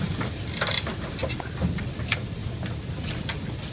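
Sheets of paper rustling and tapping on a tabletop as they are handled and turned over, an irregular scatter of short soft clicks over a low steady room hum.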